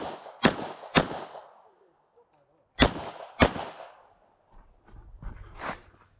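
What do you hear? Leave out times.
Glock pistol firing about fourteen shots in quick strings of two to four.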